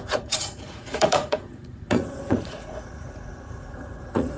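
Plastic embroidery hoop being handled and seated on a Bernina 790 Pro's embroidery module: a run of light clicks and knocks, then a faint steady mechanical whir from the machine for about two seconds, ending with another click.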